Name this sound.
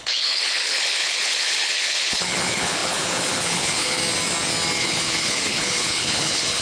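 angle grinder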